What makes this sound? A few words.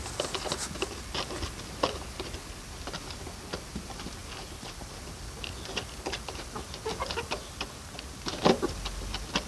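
chickens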